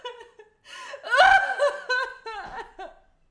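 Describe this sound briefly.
A woman sobbing and wailing in anguish, in repeated short cries with breaths between them.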